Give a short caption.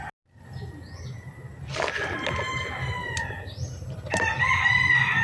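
Rooster crowing again and again, with chickens clucking between the crows. Scattered sharp clicks.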